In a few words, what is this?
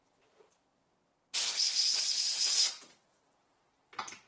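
compressed air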